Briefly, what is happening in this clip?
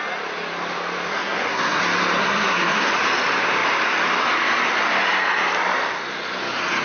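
Highway traffic.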